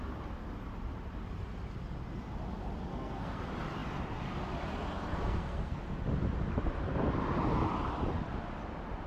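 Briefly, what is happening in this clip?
Road traffic on a busy highway: motor vehicles passing one after another, each swelling and fading over a steady background of traffic.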